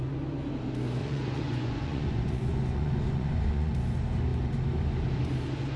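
Rally car's engine running steadily with a constant low hum, heard from inside the cockpit.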